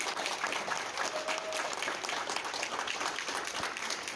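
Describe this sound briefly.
Audience applauding.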